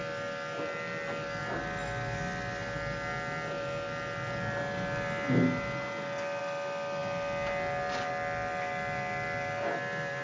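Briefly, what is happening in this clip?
Electric dog-grooming clippers running steadily, a buzzing hum, as they trim the hair between a dog's paw pads.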